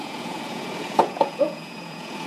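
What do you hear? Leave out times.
Food processor running, its shredding disc cutting cabbage fed through the tube: a steady whir with a faint high whine.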